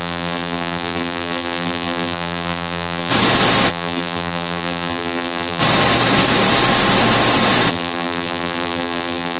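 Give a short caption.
Kuraki KV-1000 vertical machining center running under power.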